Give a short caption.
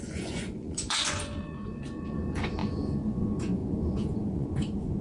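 Boiled cockle shells handled and pried open by hand, with light clicks of shell now and then.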